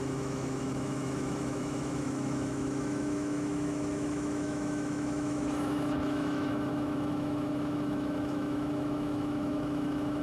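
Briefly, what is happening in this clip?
Biomass sawdust burner plant machinery running steadily: electric motors, a belt conveyor carrying sawdust, a crusher and a blower. It makes a constant hum with several held tones.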